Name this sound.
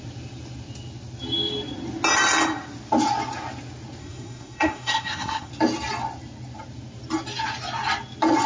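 spatula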